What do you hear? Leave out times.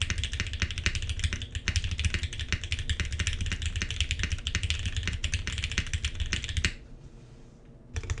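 Rapid, continuous typing on a Geonworks Frog tenkeyless mechanical keyboard: lubed Cherry MX Hyperglide black linear switches on a tadpole-mounted aluminium plate, with GMK Carbon keycaps, giving a slightly deep clack. The keystrokes stop briefly a few times.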